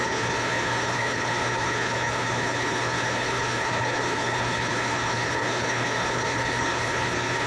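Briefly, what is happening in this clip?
DoAll Romi 13-5 engine lathe switched on.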